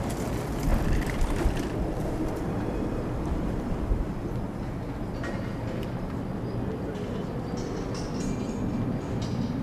De Krijtberg Singel, Binnenstad, Amsterdam, Nizozemsko - De Krijtberg
De Krijtberg of Sint-Franciscus Xaveriuskerk is een rooms-katholieke rectoraatskerk in het centrum van Amsterdam, gewijd aan de heilige Franciscus Xaverius. De kerk staat aan het Singel en maakt deel uit van binnenstadsparochie van de Heilige Nicolaas. Hij staat in de volksmond ook wel bekend als De Rijtjeskerk.
Amsterdam, Netherlands, 27 February